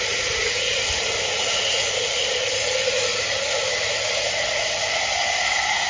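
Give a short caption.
Water from a garden hose nozzle pouring into an empty aluminium soda can: a steady rush of water.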